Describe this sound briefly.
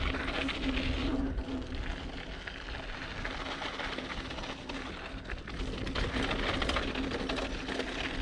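Mountain bike rolling fast down a loose dirt trail, heard from a helmet or bike-mounted GoPro: wind buffeting the microphone and tyre rumble over the dirt, with small knocks from the bumps. A steady humming buzz comes and goes over it.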